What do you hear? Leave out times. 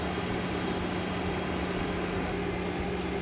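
A steady mechanical drone with a constant low hum, like a motor or engine running at a fixed speed.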